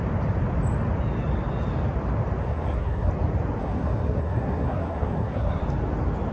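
Steady low rumble of distant road traffic, with a faint high bird chirp about half a second in.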